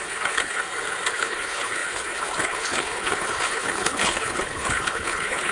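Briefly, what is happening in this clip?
Garden-scale model train running along its track, a steady rolling and drive noise with a few sharp clicks along the way.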